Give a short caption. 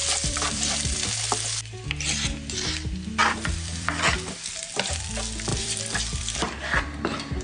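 Food sizzling as it fries in a pan.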